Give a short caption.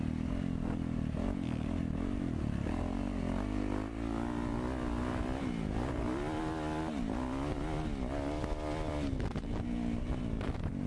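Yamaha YZ450F's four-stroke single-cylinder engine revving up and down repeatedly as the dirt bike is ridden hard round a motocross track, rising and falling with each climb, jump and turn.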